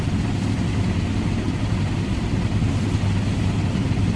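Steady low mechanical hum that holds level throughout, with no speech.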